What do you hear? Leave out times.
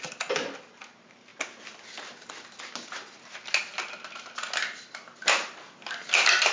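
Hand-operated jerky gun being worked: a rapid run of sharp clicks as the trigger is squeezed again and again to drive the plunger rod forward, pushing a bread plug through the tube to force out the last of the ground meat.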